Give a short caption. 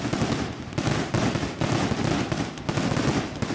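Daytime fireworks battery firing.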